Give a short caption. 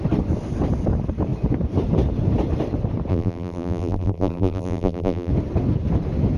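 A train running on the JR Kagoshima Main Line, heard through an open carriage window: a steady rumble of wheels on rail, with rapid clicks and knocks from the track.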